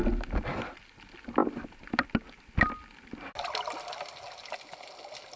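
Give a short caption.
Underwater noise picked up through a waterproof action-camera housing.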